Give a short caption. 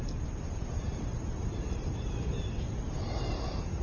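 Steady high-pitched drone of insects under a low rumble on the microphone.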